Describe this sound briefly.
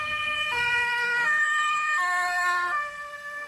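Dutch ambulance siren on an emergency run, stepping back and forth between a high and a low note, with the Mercedes ambulance's engine running underneath as it comes past.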